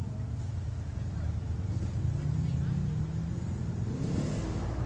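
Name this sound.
UTV engine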